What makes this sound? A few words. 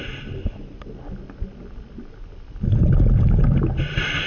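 diver breathing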